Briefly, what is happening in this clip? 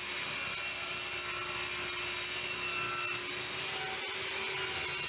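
Table saw ripping a wide edge-glued wooden tabletop panel fed along the fence.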